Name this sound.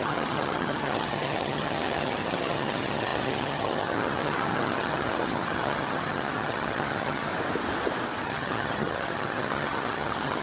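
river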